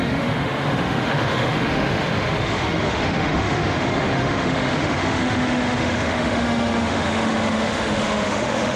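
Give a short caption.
A Boeing 737's CFM56 turbofan engines heard as the airliner flies low on approach to land with its gear down.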